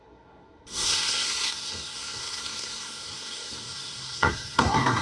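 Chopped onion, capsicum and tomato hitting hot oil in a stainless steel wok: a sudden loud sizzle about half a second in that settles into a steady fry as they are stirred. Near the end a utensil clinks against the wok with a short ringing tone, and the sound cuts off suddenly.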